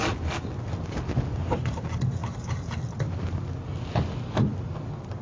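Scattered light clicks and knocks of PVC pipe, caps and a glue can's dauber being handled while solvent-welding caps onto the laterals, with two sharper knocks near the end. A faint steady hum lies underneath.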